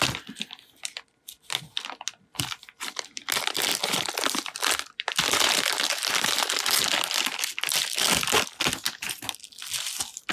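Plastic zip bag and bubble wrap crinkling and rustling as they are handled and opened, in irregular bursts that are sparse at first and busiest from about three and a half seconds in to about nine.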